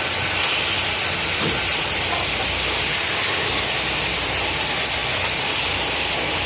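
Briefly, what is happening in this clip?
Belt-driven metal-spinning lathes running, with a steady, loud hiss of a hand tool scraping against a spinning aluminum pot blank over the low drone of the machines.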